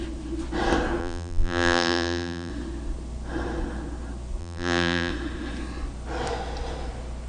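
A woman breathing audibly in and out, about six breaths, each less than a second long, over a faint low steady hum.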